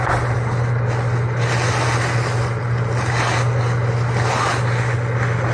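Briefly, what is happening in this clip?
Tissue paper and a gift bag rustling and crinkling in several bursts as items are pulled out.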